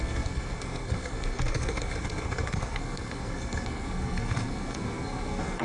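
Scattered, irregular clicks typical of computer keyboard keys and a mouse, over a steady background hum with a faint high whine.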